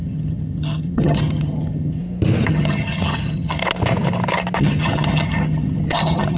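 A basketball bouncing on a hardwood gym floor, with two separate bounces, then a run of quicker knocks and clicks, picked up by a camera mounted on the backboard. A steady low hum runs underneath.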